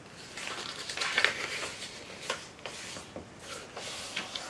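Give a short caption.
A sheet of printer paper being handled and folded on a tabletop: irregular bursts of rustling and crinkling with sharp crisp clicks as the paper is flexed, laid down and creased.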